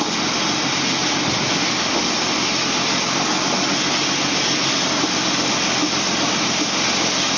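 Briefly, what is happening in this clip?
Sinotruk dump truck's diesel engine and drivetrain running steadily as the truck creeps along in first gear.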